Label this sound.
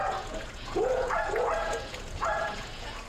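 dog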